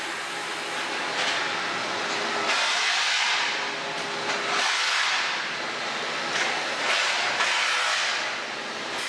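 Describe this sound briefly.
Turbo-Disc disc-filter pods backflushing in sequence: a loud, continuous rushing hiss of water and air.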